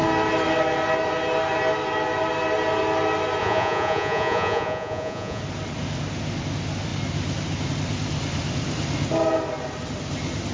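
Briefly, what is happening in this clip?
A CSX freight locomotive's air horn sounds the grade-crossing signal as the train approaches: two long blasts of a multi-note chord, a short blast.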